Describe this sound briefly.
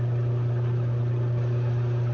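Bench glassblowing torch burning with a steady low hum.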